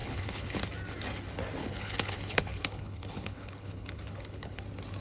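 Small kindling fire of dry twigs and leaves crackling faintly, with irregular snaps and one sharper snap about two seconds in, over a low steady rumble.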